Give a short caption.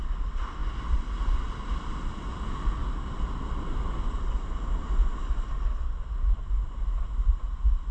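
Surf breaking and washing up the beach, with wind rumbling on the microphone.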